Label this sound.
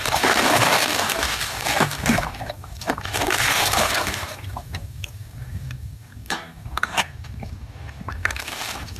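fish splashing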